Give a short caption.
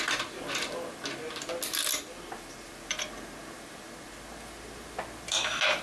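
Metal clicks and clinks from a key and lockpicking tools being handled at a Bricard Astral radial pin cylinder, in two clusters.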